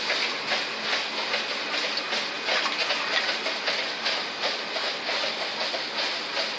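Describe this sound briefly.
Automatic plastic cup counting and flow-wrap packaging line running, making a continuous, evenly repeating mechanical clatter over a steady hum.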